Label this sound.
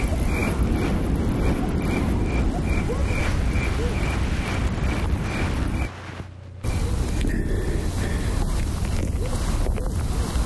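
woman's voice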